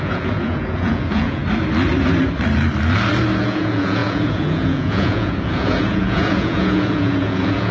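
Monster trucks' supercharged V8 engines revving hard, the pitch repeatedly rising and falling with the throttle.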